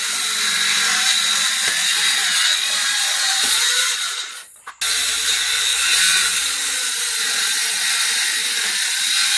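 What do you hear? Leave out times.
Cordless power saw cutting into the wooden floor edge of an old trailer.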